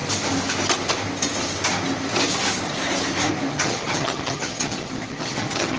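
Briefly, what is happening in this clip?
Spring-coiling machine running, forming mousetrap torsion springs from wire. It makes a steady mechanical clatter of dense, fast clicks.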